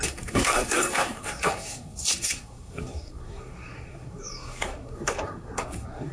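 A run of light clicks and rattles about half a second in, with a few more later, from small parts being handled around a plastic oil drain jug.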